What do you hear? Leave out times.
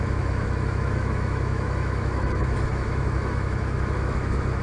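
Steady drone inside a semi-truck's cab at highway speed.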